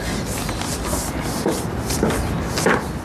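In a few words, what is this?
metal pail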